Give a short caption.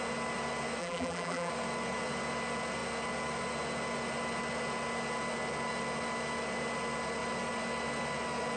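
A few faint clicks.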